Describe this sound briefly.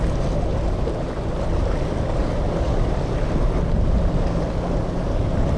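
Boat engines running through rough inlet water, mixed with waves breaking and wind buffeting the microphone.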